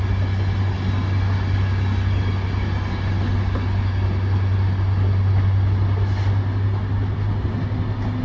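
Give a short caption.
Class 67 diesel locomotive, with its two-stroke V12 engine, running with a steady low drone as it hauls a rake of coaches past.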